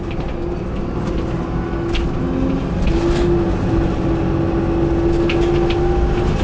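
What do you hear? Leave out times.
Dennis Dart SLF bus heard from inside the saloon while under way.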